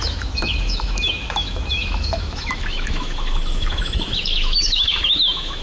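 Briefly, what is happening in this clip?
Water dripping and trickling off a freshly landed common carp, with sharp splashes.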